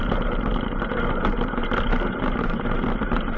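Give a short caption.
A motor vehicle's engine runs steadily on a rough dirt track, heard from a camera mounted on the vehicle, with frequent short knocks and rattles from bumps.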